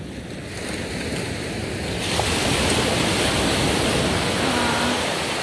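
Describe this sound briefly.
Small ocean surf on a sandy beach.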